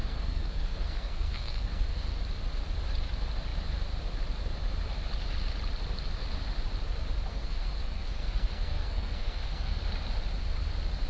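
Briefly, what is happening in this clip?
Steady wind rumble on the microphone, with a hiss of sea water and slush ice along a rocky shore.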